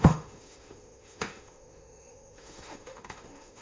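Packaging of a portable air compressor being handled: a sharp knock just after the start, another click about a second later, then lighter rustling of plastic wrap and styrofoam. A faint steady hum runs underneath.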